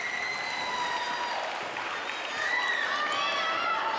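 Audience applauding steadily in an arena, with a few faint voices from the crowd.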